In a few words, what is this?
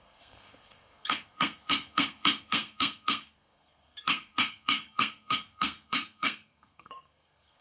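hammer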